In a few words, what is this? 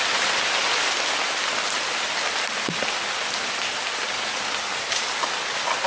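rain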